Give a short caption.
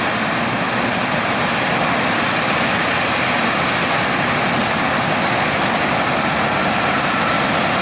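SINO-AGRI BOYO 4YZ-4B corn combine harvester working through standing maize: its engine and harvesting machinery running steadily, growing a little louder as the machine approaches, with a faint whine rising in pitch now and then.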